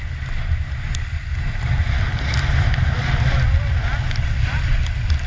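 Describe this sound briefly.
Wooden horn sledge sliding fast over packed snow, its runners hissing and scraping, under heavy wind rumble on the camera microphone.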